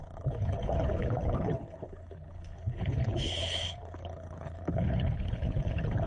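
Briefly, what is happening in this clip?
A diver breathing through a regulator underwater.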